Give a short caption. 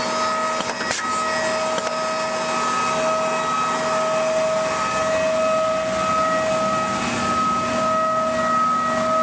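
Maggi 3/50 edgebander running with its conveyor, end trim and top and bottom trimmers on while a panel feeds through: a steady machine whine that pulses evenly, with a few sharp clicks.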